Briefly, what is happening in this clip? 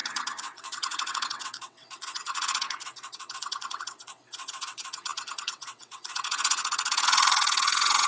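A Juki MO-2400-series five-thread industrial overlock stitching through fabric in a rapid clatter, pausing briefly a few times.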